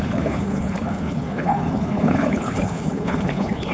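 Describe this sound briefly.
Black Labrador puppies and their mother paddling through water: soft splashing and lapping with scattered small splashes, over a steady low rumble.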